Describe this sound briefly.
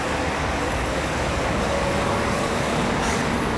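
Diesel city bus engine running as the bus drives up to the stop, over steady road noise.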